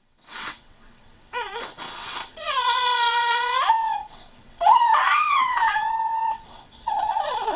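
A three-and-a-half-month-old baby with bronchiolitis gives two short harsh coughs, then breaks into loud crying: a long wail about two and a half seconds in, another about four and a half seconds in, and a third near the end.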